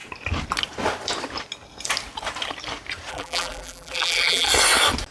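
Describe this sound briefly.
People eating at a table: chewing and biting with many small clicks.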